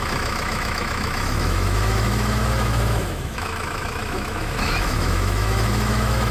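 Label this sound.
engine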